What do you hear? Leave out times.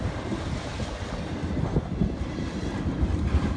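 BNSF intermodal freight train's well cars and trailer flatcars rolling past close by: a steady loud rumble, with wheels clicking over the rail joints throughout.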